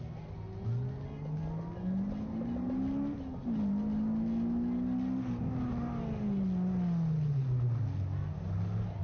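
Rally car engine under hard acceleration. The revs climb, drop sharply at a quick gear change about three and a half seconds in, hold, then fall away as the car slows.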